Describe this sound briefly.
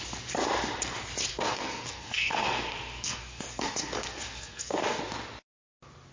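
Tennis rally on an indoor hard court: repeated sharp racket-on-ball strikes and ball bounces, with short squeaks of tennis shoes on the court surface between them.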